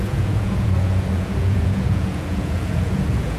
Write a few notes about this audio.
Late night recording before a storm, wind blowing leaves around in front of Firstsite Art Gallery, Colchester.